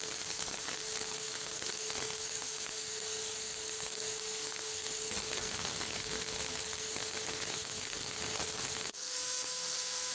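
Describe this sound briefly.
CNC engraving machine's high-speed spindle running while a fine cutter mills a pattern into a metal die plate: a steady whine over a hiss of cutting.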